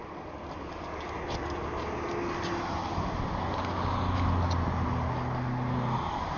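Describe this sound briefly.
Road traffic on the bridge: a motor vehicle passing close by.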